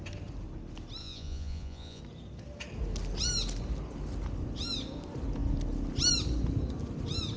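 An animal calling repeatedly: five short, high, rising-then-falling calls about every second and a half, over a low rumble.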